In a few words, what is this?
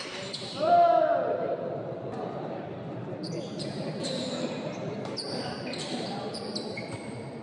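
badminton rally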